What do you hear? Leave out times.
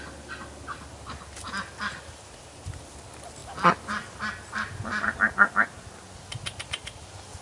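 Small flock of white domestic drakes giving soft, quiet quacks in three short runs of quick calls. These are the low calls typical of male ducks, unlike the loud quack of a female.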